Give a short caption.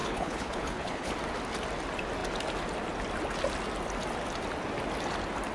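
Calm sea water lapping gently in a shallow bay: a steady, even wash with a few brief ticks and small splashes.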